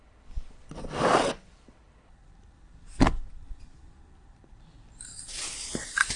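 Dry ingredients being added to a glass dish of flour: a soft rustle about half a second in, then a sharp knock of a container set down. Near the end, granulated sugar poured from a small glass cup onto the flour makes a hissing trickle with a couple of light clinks.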